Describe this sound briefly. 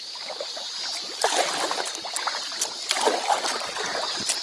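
Paddle strokes splashing and dripping in the water beside an inflatable packraft.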